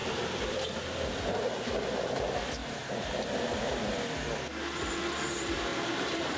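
Mitsubishi L200 pickup's engine running hard and revving, with the pitch rising and falling, as it pulls the truck up through deep mud.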